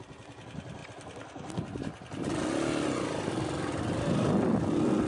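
Small motorcycle engine running as the bike is ridden, getting clearly louder about two and a half seconds in.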